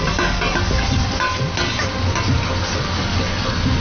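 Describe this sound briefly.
Chicken masala frying and sizzling in oil in a pan while it is stirred, the spatula scraping and clicking against the pan again and again.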